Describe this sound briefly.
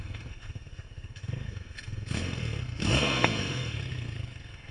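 Pit bike engine running while riding a rough dirt trail.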